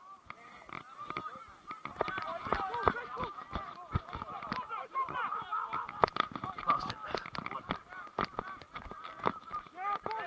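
A flock of geese honking, many calls overlapping, starting about two seconds in and carrying on steadily, with frequent short knocks close to the microphone.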